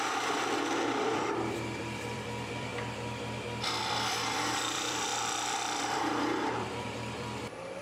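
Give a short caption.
Wood lathe running with a steady hum while a turning tool cuts a bead into a spinning lacewood spindle.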